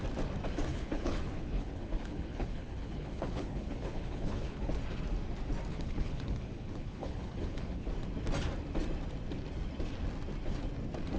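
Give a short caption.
Railroad passenger car rolling along the track, giving a steady low rumble with wheel-and-rail clatter and a few louder knocks.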